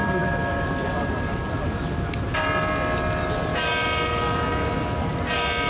San Marco, Wenecja, Włochy - Ringing bells in noon ( binaural)
Ringing bells in noon and soundscapes around ( binaural)
OLYPUS LS-100